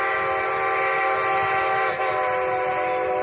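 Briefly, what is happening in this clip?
Strasburg Rail Road No. 90's steam whistle blowing long blasts, broken by two short gaps.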